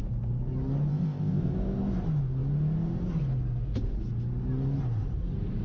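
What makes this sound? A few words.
car engine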